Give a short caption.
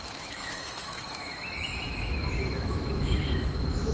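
Tropical rainforest ambience.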